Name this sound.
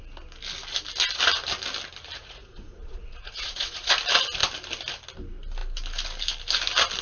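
card pack wrapper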